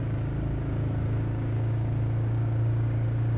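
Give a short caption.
ATV engine running steadily while the quad rides along at a constant cruising pace, a continuous low drone with little change in speed.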